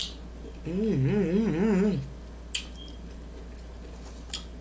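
A woman humming a long wavering "mmm" of enjoyment through a mouthful of food for about a second, then two short clicks.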